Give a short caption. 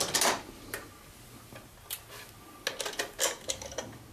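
Plastic cars of a Lionel battery-powered toy train set being handled and set in and out of their packaging tray: scattered light clicks and knocks of plastic on plastic.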